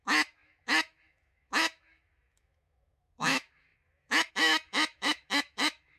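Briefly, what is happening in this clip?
3D-printed PETG double-reed mallard duck call with mylar reeds, blown by hand in a raspy hen-like tone.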